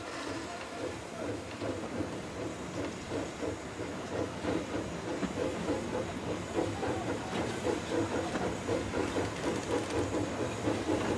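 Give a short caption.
A 760 mm narrow-gauge steam locomotive approaching at low speed, steam hissing from its open cylinder drain cocks, growing louder as it comes closer.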